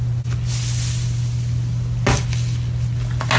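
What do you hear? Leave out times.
Slime handled close to the microphone.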